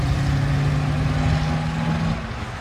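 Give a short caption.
Trucks and cars driving past one after another, their engines pulling away with pitch that rises and steps up through the gears.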